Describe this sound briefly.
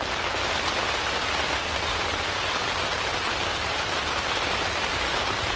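Steady rain falling on a tarp shelter overhead, with a few sharper single drop impacts.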